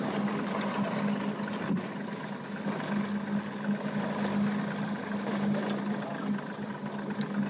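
Boat motor running steadily with water rushing along an aluminium hull. A single sharp knock about one and a half seconds in.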